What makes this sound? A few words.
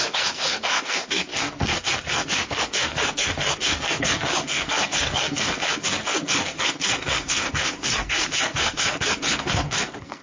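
sandpaper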